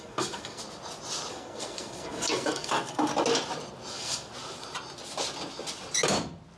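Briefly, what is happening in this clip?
Jeep Wrangler TJ hood being lowered and shut: a run of clanks and knocks as the hood is handled.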